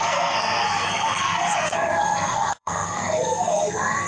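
Taro pieces and spice paste frying faintly in mustard oil in an open pressure cooker, with a metal spatula stirring and scraping through them. The sizzle cuts out for a moment near three seconds in.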